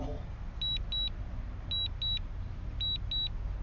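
DJI Mini 2 remote controller beeping during Return to Home: short high double beeps, about one pair a second, over a low steady hum.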